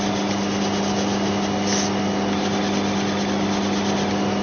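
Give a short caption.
Graphite pencil shading on drawing paper: soft, steady scratching strokes over a low, steady electrical hum.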